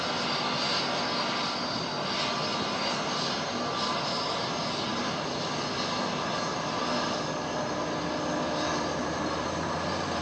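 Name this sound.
jet engine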